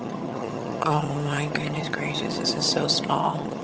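A quiet, murmuring voice with no clear words, starting about a second in, over a steady low background hum.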